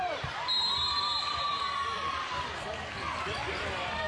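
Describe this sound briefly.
Indoor volleyball game in a large echoing gym: the ball being hit and bounced, sneakers squeaking on the court, and players' and spectators' voices. Short, high referee whistle blasts sound several times.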